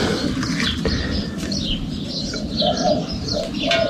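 Small birds chirping faintly and repeatedly in the background, with a brief rattle of clicks near the end.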